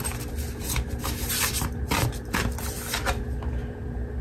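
Oracle deck cards being shuffled by hand: a faint run of quick card clicks and flicks that stops about three seconds in.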